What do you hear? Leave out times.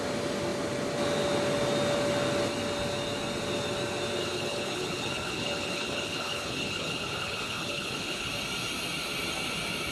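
TransPennine Express Class 350 electric multiple unit running into the platform and slowing: a steady electric whine from its traction equipment over the rush of the train.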